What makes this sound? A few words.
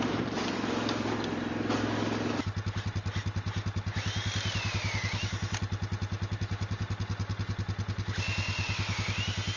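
ATV engine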